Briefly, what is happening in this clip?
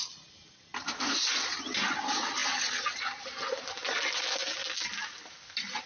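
Dry macaroni deep-frying in hot oil in a wok, to puff it into chicharon.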